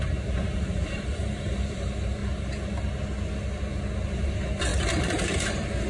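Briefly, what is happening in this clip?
Heavy excavator's diesel engine running steadily as it handles an Airbus A320 airframe, with scraping and creaking metal.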